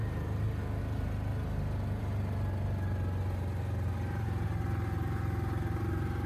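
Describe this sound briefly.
Side-by-side utility vehicle's engine running steadily as it drives across grass, a low hum with a faint steady whine above it.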